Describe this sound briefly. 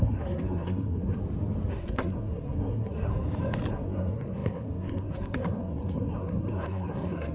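Pokémon trading cards being slid and flicked from the front of a stack to the back by hand: a string of small sharp snaps and paper rustles at uneven intervals, over a steady low hum.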